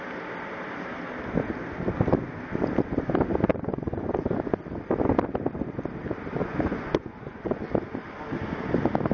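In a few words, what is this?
wind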